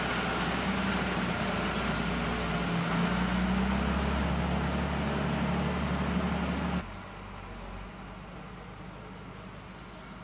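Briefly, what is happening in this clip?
Heavy armoured vehicle's engine running loud and close.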